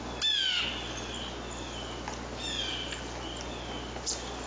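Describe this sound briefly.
Wild birds calling: a steady run of short, high chips.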